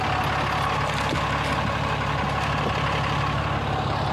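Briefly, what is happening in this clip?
Pickup truck engine idling steadily, with a few sharp metal clicks and clanks from the fifth-wheel hitch's handle and latch being worked.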